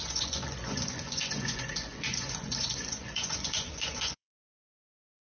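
Water running from a tap and splashing over the plastic floor-brush head of a WAP upright vacuum as it is rinsed in a sink, with frequent small splashes. The sound cuts off abruptly near the end.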